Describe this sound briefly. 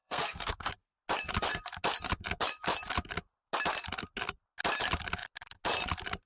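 Two Henry lever-action .22 LR rifles firing rapid shots, one after another, at a steel gong. The gong rings with a bright, high clang after many of the hits.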